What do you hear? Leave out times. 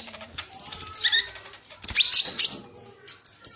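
Sunbird (kolibri ninja) singing: quick runs of high, thin chirps and twitters, with short pauses between the runs.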